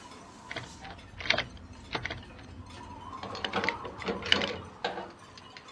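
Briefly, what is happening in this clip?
A small padlock and its metal hasp on a boat's wooden hatch board clicking and rattling as a hand works the lock.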